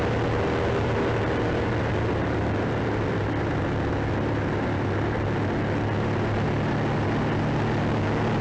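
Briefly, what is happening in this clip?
Engine and propeller of a Gerle-2 biplane running loud and steady in flight, heard from the open cockpit amid wind rush.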